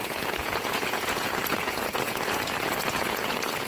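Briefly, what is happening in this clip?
Heavy rain falling steadily on roofs and muddy ground, a dense even hiss of drops.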